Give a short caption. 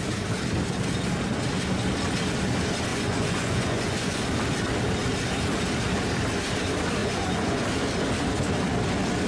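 Multi-chime steam whistle sounding a chord in two long blasts.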